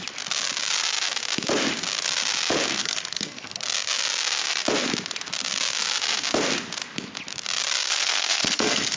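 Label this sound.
firework battery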